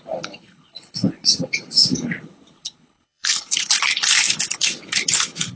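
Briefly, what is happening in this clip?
Computer keyboard typing: scattered key clicks.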